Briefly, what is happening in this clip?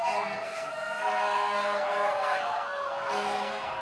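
Several emergency-vehicle sirens from fire trucks and a police car sounding together: rising and falling wails and quick yelps over one long tone that slowly drops in pitch.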